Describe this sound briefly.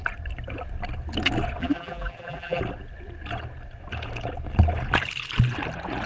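Water sloshing and bubbling around an underwater camera, with scattered clicks and knocks over a steady low hum.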